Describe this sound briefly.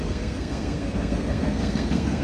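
Freight cars of a CN mixed freight rolling past at speed, a steady rumble of steel wheels on the rails.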